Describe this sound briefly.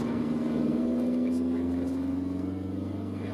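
Engine and exhaust of a 1983 VW Rabbit GTI heard from inside the cabin while driving.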